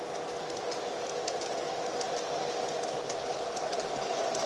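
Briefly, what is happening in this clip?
O scale model freight trains running on three-rail track: the steady hum and rumble of motors and wheels.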